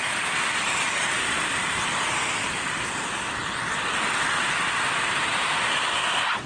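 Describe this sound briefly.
Egg-eating snake rasping a steady dry hiss by rubbing its keeled scales together as it shifts its coils, a defensive warning display.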